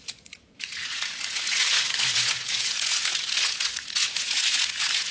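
Plastic packaging crinkling as a strip of small plastic bags of diamond-painting drills and a cellophane-wrapped canvas are handled. After a short lull, a dense crackly rustle starts about half a second in and keeps up until just before the end.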